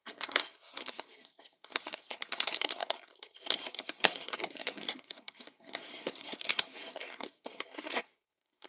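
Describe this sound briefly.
A thin plastic snack packet crinkled and rustled close to the microphone in long bouts, with quieter handling in between.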